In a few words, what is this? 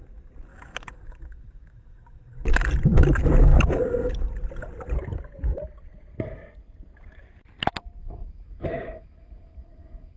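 underwater bubbles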